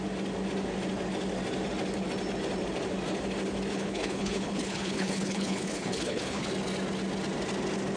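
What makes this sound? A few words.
diesel locomotive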